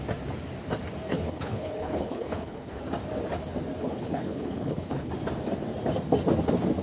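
Passenger train's coach wheels rolling on the track, with a steady rumble and irregular clickety-clack over rail joints, heard from an open coach doorway as the train rounds a curve.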